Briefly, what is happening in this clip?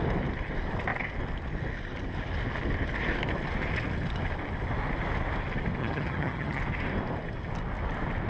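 Wind buffeting a GoPro Hero3's microphone while a Commencal Supreme downhill mountain bike rattles and its tyres rumble over a rocky gravel trail at speed. The noise is steady.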